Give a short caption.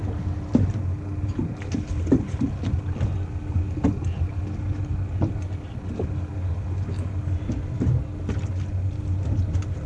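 Scattered small knocks and clicks of a small gag grouper being unhooked by hand over a low steady hum.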